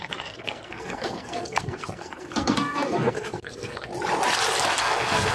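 Eggs frying in hot oil in a nonstick pan, sizzling just after being poured in; the sizzle grows louder and denser about four seconds in.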